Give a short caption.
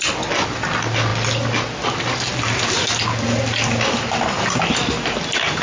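Close-up eating sounds: a person chewing rice and curry eaten by hand, with soft wet mouth clicks throughout.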